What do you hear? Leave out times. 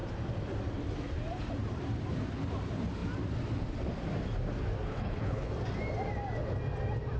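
Steady low rumble of the tower ride running with the rider aboard, with faint voices in the background.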